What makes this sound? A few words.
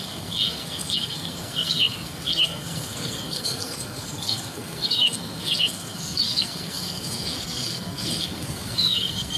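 birds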